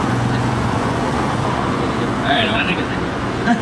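Steady city street traffic noise with a low hum. A voice speaks briefly about two and a half seconds in and again near the end.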